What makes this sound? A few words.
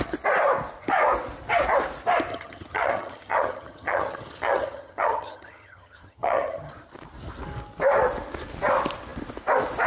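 dog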